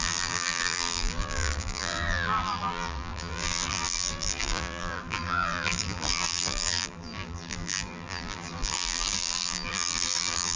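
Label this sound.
fishing reel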